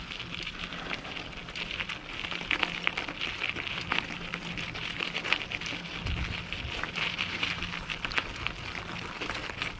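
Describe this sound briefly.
Bicycle tyres rolling over a gravel road: a steady crackling crunch of many small clicks.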